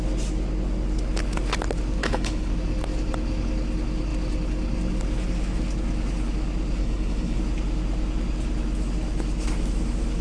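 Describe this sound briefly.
Steady engine hum and low rumble of a MAZ-203 city bus, heard inside the passenger cabin.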